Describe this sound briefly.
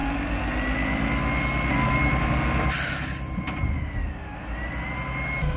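McNeilus front-loading garbage truck working: the diesel engine runs and revs while the hydraulic arms whine, the pitch rising and falling as the forks lift the dumpster over the cab and lower it again. Loud metal bangs and clunks come from the dumpster and arms.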